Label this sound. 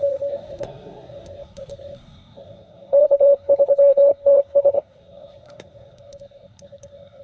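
Morse code radio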